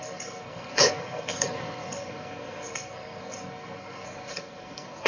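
Cat digging in a hooded plastic litter box: two sharp knocks, about half a second in and near the end, with lighter clicks and scratches of litter between.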